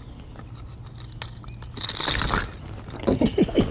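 Handling sounds as a landed largemouth bass is unhooked from a topwater popper in a boat: a short crackling scuffle about two seconds in, then a quick run of sharp clicks and knocks.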